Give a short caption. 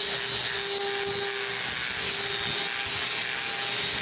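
Handheld electric angle grinder running steadily with a high whine as its disc works the surface of a wooden carving.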